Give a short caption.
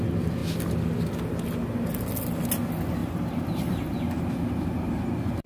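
Old scissors gliding along a polypropylene banner, a soft scraping hiss of the blades through the plastic, over a steady low mechanical hum in the background.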